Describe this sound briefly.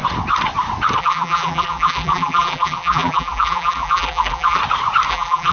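Jump rope doing double unders.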